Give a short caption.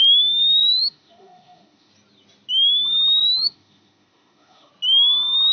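Oriental magpie-robin (kacer) giving its call to a rival.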